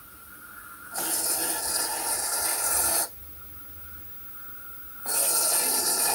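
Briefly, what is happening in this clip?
Large hobby servo driving the paddle packer of a 3D-printed PLA model rubbish truck on its automatic cycle.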